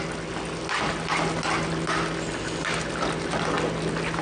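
A metal spoon stirs chicken adobo in a frying pan, clinking and scraping against the pan about six times at uneven intervals. A steady low hum runs underneath.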